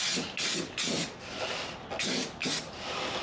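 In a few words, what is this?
spray can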